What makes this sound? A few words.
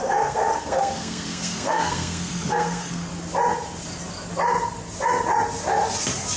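animal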